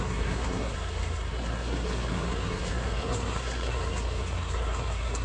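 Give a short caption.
Off-road vehicle engine running steadily under way.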